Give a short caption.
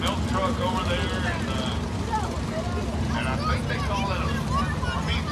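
Winged sprint cars' V8 engines running on a dirt oval, a loud steady drone, with people talking close by over it.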